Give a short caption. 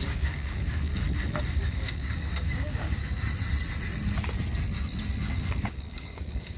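A steady low rumble with faint, scattered clicks as a spinning reel is cranked to bring a hooked fish up to the surface.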